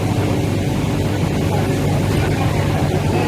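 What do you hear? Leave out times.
Steady hum and hiss of an MTR Kwun Tong Line train standing at an underground platform with its doors open, mixed with the platform's ventilation noise.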